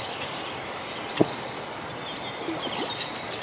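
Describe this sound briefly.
Woodland ambience: several songbirds singing and calling over a faint steady hiss.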